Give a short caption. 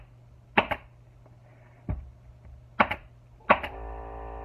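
Pneumatic staple gun firing about nine single shots, irregularly spaced, driving staples through a vinyl seat cover into a motorcycle seat's plastic pan.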